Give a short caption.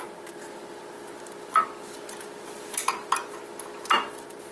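Light metallic clinks and clicks of steel brake-pad spring clips and pads being handled and fitted at a car's front brake caliper bracket: about seven sharp, separate clinks.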